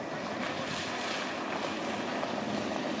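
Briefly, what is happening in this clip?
A boat engine running steadily, a low hum over a wash of water and wind noise.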